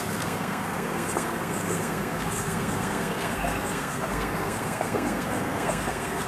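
Whiteboard marker writing on a whiteboard: faint, short scratching strokes.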